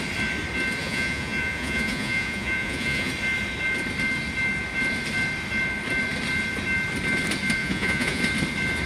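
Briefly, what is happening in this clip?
Empty coal hopper cars of a long freight train rolling past, their wheels clacking in a steady rhythm.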